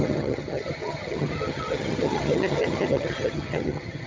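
Indistinct voices in short, scattered fragments, children's and bystanders' chatter, over a steady outdoor hiss of wind and surf.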